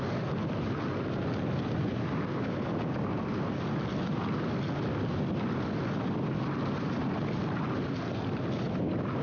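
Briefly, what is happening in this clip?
Steady wind buffeting the camera microphone on a sailboat under way, mixed with the rush of the sea along the hull.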